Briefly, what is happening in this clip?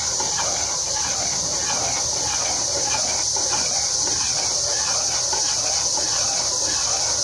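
Steady high-pitched insect chorus, like crickets trilling, throughout. Over it, a spoon clinks against a metal mess-kit cup.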